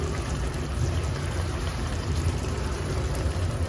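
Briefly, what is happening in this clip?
Eggplant and tofu simmering in a saucepan: a steady bubbling of liquid over a low rumble.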